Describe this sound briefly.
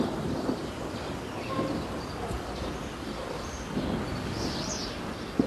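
Outdoor background noise with faint, scattered bird chirps.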